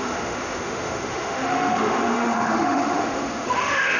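Cattle bawling: a low call about two seconds in, then a higher, arching call near the end, over steady background noise.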